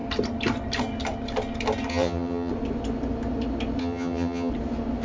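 Quick, irregular clicks and light clatter of a pan and utensils on the stove for about two seconds as oil is put on to heat, then fainter ticking over a steady hum.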